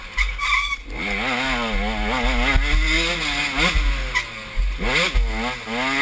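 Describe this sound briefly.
Dirt bike engine revving up and down again and again as the throttle is worked along a tight, twisty trail, with a low rumble underneath.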